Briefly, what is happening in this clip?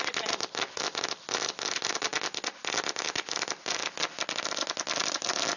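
A long string of firecrackers hung from a pole going off, a rapid unbroken crackle of bangs that begins a moment in.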